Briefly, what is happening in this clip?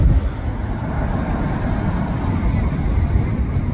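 Rumble of a twin-engine jet airliner climbing out after takeoff, mixed with wind buffeting the microphone.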